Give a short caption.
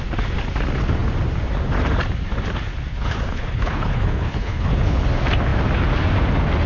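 Downhill mountain bike ridden fast over a dirt trail: wind buffeting the helmet camera's microphone with a heavy rumble, and tyres and frame clattering over ruts and roots in frequent knocks.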